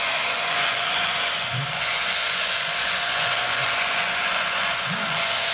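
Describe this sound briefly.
Cordless drill spinning a twisted wire brush through the eye of a rusted iron pickaxe head, a steady whir with the rasp of bristles scrubbing off rust.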